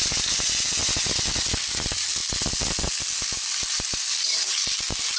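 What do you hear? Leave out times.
Angled luffa slices sizzling in a hot aluminium wok.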